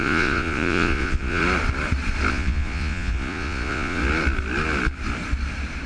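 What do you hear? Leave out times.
Yamaha motocross bike's engine being ridden hard, revving up and falling back again and again, with steady wind buffeting on a helmet-mounted microphone and frequent brief knocks.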